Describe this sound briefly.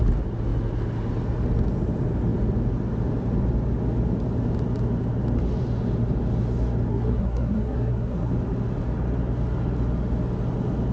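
Car driving on the road, heard from inside the cabin: a steady low rumble of engine and tyre noise with a constant hum.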